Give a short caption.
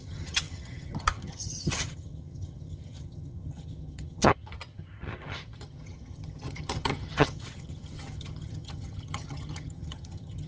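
Metal spoon clicking and scraping against a glass food container while stirring wet chopped fish ceviche: irregular sharp clicks, a few of them louder, over a steady low hum.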